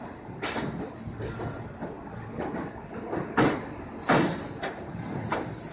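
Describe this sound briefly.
An R160B subway train rolling past at low speed, its steel wheels knocking sharply and irregularly over rail joints and switch points, over a steady low rumble and hum.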